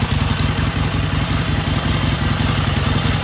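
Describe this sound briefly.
Harley-Davidson XL1200V Sportster Seventy-Two's air-cooled 1200 cc Evolution V-twin idling steadily, its exhaust thumping in an even rapid pulse.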